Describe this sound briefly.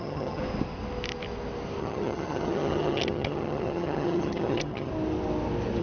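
Keikyu New 1000 series train's Mitsubishi IGBT-VVVF inverter, heard from inside the car over the rumble of wheels on rail. It whines in several tones that slowly fall in pitch as the train slows for the next station, with a few sharp clicks.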